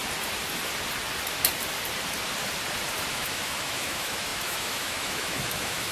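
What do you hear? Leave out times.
Steady even hiss like falling water, with a few sharp metallic clinks from a caver's rope gear.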